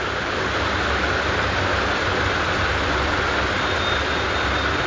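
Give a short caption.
Steady rushing hiss with a low rumble, typical of a gas stove burner running under a pot of marinated chicken cooking for biryani.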